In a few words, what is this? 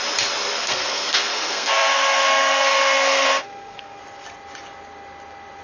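angle grinder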